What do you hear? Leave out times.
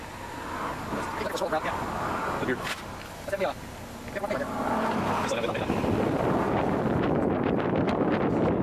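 Indistinct voices over a low rumble.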